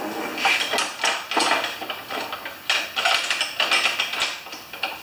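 A walk-behind lawn mower pushed about on a concrete floor with its engine off, its wheels and deck giving irregular clicks and rattles.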